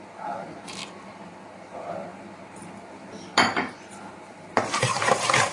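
A metal spoon clinks sharply against a stainless steel mixing bowl, then from about four and a half seconds in scrapes and clinks steadily round it, stirring oil into egg, salt and sugar for dough.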